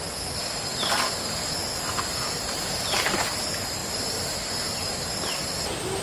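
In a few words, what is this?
rooster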